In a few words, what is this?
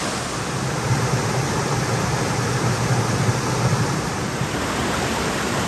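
waterfall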